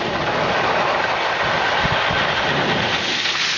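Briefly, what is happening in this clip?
Telemark skis hissing and scraping over snow at high speed, with wind rushing over the microphone.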